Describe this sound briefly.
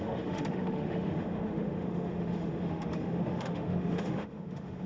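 Bus engine and road noise heard from inside the cabin.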